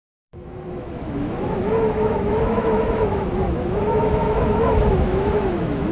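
Strong Arctic wind blowing snow across the tundra, starting about half a second in, with a howling tone that wavers up and down and sinks lower near the end.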